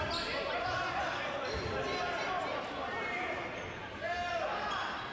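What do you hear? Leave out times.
Dodgeball play in a gymnasium: many players shouting and calling over one another, with dodgeballs bouncing and smacking on the hardwood floor several times. The sound carries the reverberation of a large hall.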